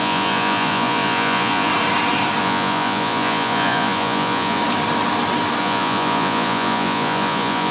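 A steady mechanical hum with a constant high tone over an even hiss, unchanging throughout.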